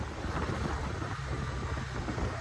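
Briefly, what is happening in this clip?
Wind buffeting the microphone of a moving motorcycle, a dense rumble, with the Bajaj Dominar 250's engine humming steadily underneath.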